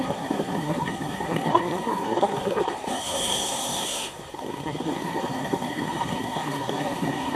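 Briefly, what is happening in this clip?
Scuba diver breathing through a regulator underwater.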